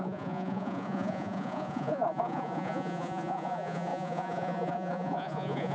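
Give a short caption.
Several autocross cars racing on a dirt track, their engines revving hard together, pitches rising and falling as they accelerate, shift and corner.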